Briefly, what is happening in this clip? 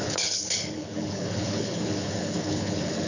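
A metal spoon knocks and clinks against an aluminium cooking pot a few times.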